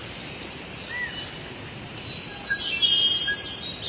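Several birds chirping over a steady outdoor hiss, with a louder, quick trilling call about three seconds in.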